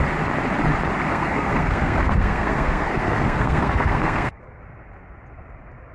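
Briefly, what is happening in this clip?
Muddy floodwater rushing down a dirt path in a steady, loud rush, with low buffeting.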